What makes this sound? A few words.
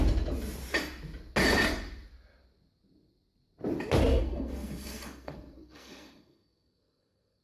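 barbell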